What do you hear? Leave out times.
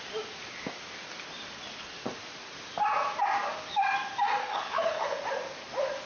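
Dogs barking in short runs of barks, again and again.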